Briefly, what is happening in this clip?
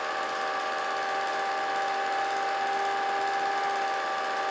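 Vintage film projector running: a steady mechanical whir with several steady tones whose pitch drifts slightly.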